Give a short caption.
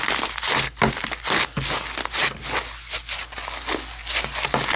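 Soft white stretchy slime being kneaded, pressed and pulled by hand.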